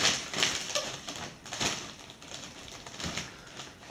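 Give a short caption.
Thin bakery bag crinkling and rustling in irregular bursts as a baby grabs and scrunches it, with quieter pauses between handfuls.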